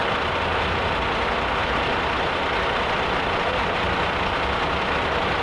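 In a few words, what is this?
helicopter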